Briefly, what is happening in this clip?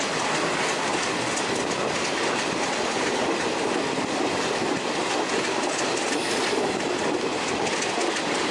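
Passenger train rolling along the track, heard from an open window of a Budd-Mafersa stainless-steel coach: a steady rumble of wheels on rails.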